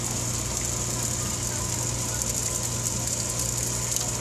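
Chicken frying on a hot flat-top griddle, a steady hiss with faint crackles over a constant low hum.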